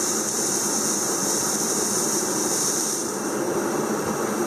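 A steady machine running: a loud, even rush of noise with a high hiss that eases about three seconds in.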